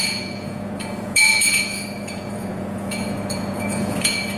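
Lengths of steel tube knocking together as they are handled, each knock ringing with a bright metallic tone; four clinks, spaced a second or more apart.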